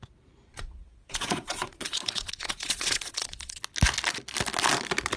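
Foil wrapper of a trading-card pack crinkling and tearing as it is opened, in dense crackles mixed with sharp clicks. It starts after about a second of quiet, with one hard click about three and a half seconds in.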